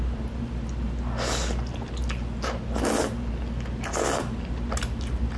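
A person slurping soupy instant noodles off chopsticks, four short slurps about a second and a half apart.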